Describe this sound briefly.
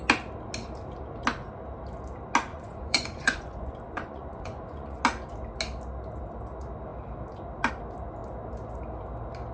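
Utensil clinking and tapping against a bowl while the spring-roll filling is mixed.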